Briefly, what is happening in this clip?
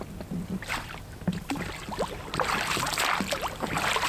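Oars or a paddle working an inflatable boat through water.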